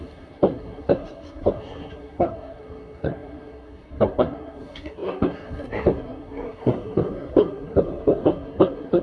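Fireworks going off outside, heard muffled from indoors as a string of irregular bangs and crackles: a few scattered pops at first, then a dense run of several pops a second from about five seconds in.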